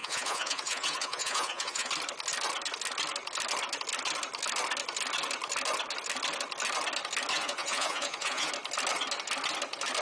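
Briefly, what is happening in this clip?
3 HP Harvard Stickney hit-and-miss engine running, with a fast, steady mechanical clatter throughout.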